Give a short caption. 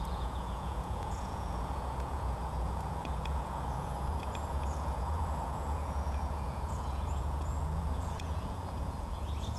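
Birds chirping and singing over a steady low rumble, with a few sharp clicks.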